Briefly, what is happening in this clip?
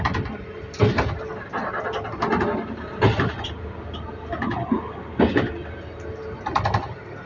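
Regional train running, heard from inside the carriage.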